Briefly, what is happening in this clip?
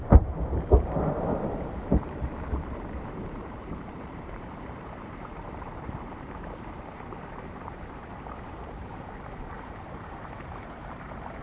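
Car airbag inflator detonating with a sharp bang.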